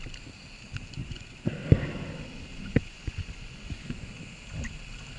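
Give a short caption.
Muffled underwater noise heard through a dive camera's housing.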